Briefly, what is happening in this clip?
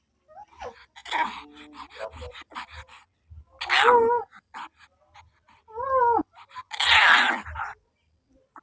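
Week-old puppies whimpering and squealing in short, mostly falling cries.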